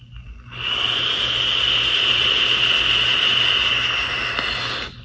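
Vape draw through a dual-coil 22 mm Goon rebuildable dripping atomizer on a box mod: a steady hiss of air pulled through the firing atomizer, with a thin high edge to it. It starts about half a second in and lasts about four seconds before cutting off near the end.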